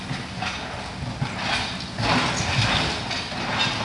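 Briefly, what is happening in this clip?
Kobelco hydraulic excavator running, with irregular bursts of grinding and scraping metal as it tears apart a burnt-out electric train carriage for scrap.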